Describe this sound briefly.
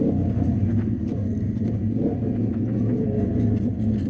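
125 cc pit bike engine running at a steady pace while riding, a low even drone with no revving.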